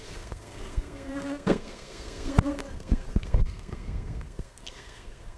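Honeybees buzzing close past the microphone, a steady hum that swells and fades twice in the first half, with a few soft knocks and low rumbles around the middle.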